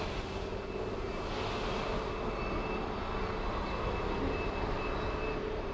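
Yamaha YBR125's single-cylinder engine idling, a steady rumble with a hiss over it.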